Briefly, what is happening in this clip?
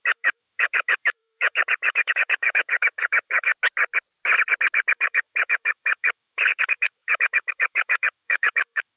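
Young kingfisher calling in long runs of rapid, harsh, evenly repeated notes.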